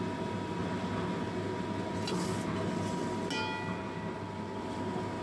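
Steady rush of kitchen background noise with a faint hum, broken by a short scraping rush and then, about three and a half seconds in, one sharp metallic clink of cookware on a steel pot that rings briefly.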